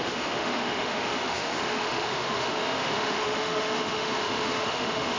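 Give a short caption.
Slow-moving rail train of flatcars loaded with rail-handling machinery passing close by: a steady metallic whine with several sustained high squealing tones from steel on steel, unbroken throughout.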